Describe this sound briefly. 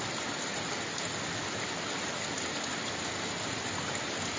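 Heavy rain falling steadily on leaves, grass and pavement.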